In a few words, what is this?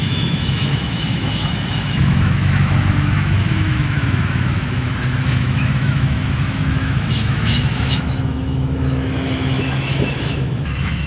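engine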